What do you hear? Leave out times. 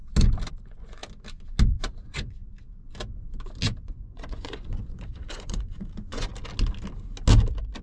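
Tinted plastic film being picked and peeled by hand off the inside of a topper window.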